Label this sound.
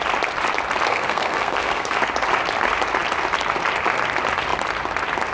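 audience applause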